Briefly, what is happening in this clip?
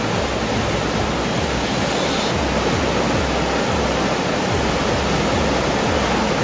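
Tanalian Falls, a large waterfall: falling water making a loud, steady rush.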